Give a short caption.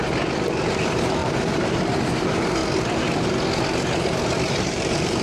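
Narrow-gauge train rolling along the track, heard from an open-sided passenger car: a steady, loud rumble and clatter of the wheels on the rails, with a faint steady tone running under it.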